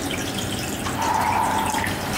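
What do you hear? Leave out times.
Breathing through an MM1 gas mask and its corrugated hose to the filter.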